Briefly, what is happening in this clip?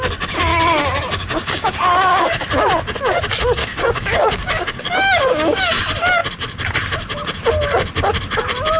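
Miniature Australian cattle dog mother panting.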